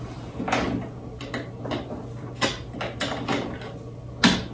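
Hands working the power cable and connectors of a Raspberry Pi 5 on a desk: a run of irregular small clicks and knocks, the sharpest near the end, over a faint steady hum.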